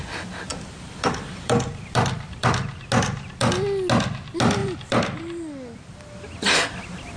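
A series of about nine sharp, loud blows, roughly two a second, each with a short ringing tail, then one softer noisy burst near the end. A few short rising-and-falling baby vocal sounds fall between the later blows.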